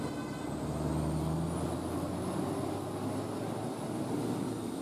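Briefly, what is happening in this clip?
A Mercedes-Benz diesel tour bus driving past close by and pulling away, a loud steady rush of engine and road noise.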